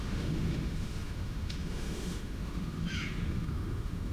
Soundscapes > Urban
Antwerp in the morning. Some traffic, pigions coeing. Recorded at 6am with 3DIO mic.